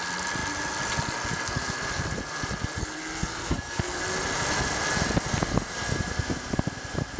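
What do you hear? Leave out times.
Electric motorcycle's Briggs & Stratton Etek motor whining at a steady high pitch as the bike pulls away and rides.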